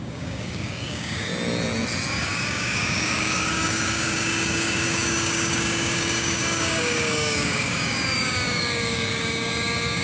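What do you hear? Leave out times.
A shop exhaust fan starts up.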